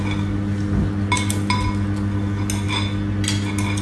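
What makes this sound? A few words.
cutlery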